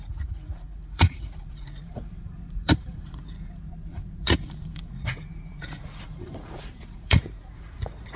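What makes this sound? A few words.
knocking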